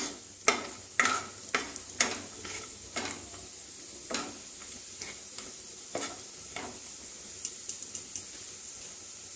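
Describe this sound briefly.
Cashews and raisins frying in shallow oil in a non-stick kadai with a steady sizzle, while a wooden spatula stirs them, knocking and scraping against the pan.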